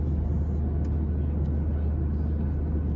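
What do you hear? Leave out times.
Steady cabin noise of a Boeing 737-800 in flight, heard from a passenger seat: an even, deep rumble of the engines and rushing air with no change in pitch or level.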